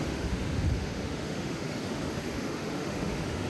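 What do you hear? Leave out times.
North Sea surf and strong wind on an open beach, a steady rushing noise, with gusts now and then buffeting the microphone in low thumps.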